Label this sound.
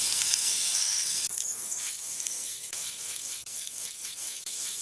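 table saw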